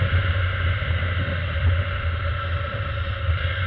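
Honda motorcycle engine running steadily at road speed, with wind buffeting the action camera's microphone.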